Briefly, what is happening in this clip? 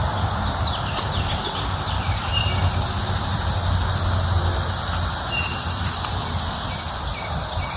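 Steady outdoor insect chorus, a continuous high-pitched shrill.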